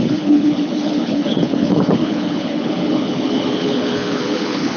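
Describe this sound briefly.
Renfe electric multiple-unit passenger train moving past and drawing away along the platform.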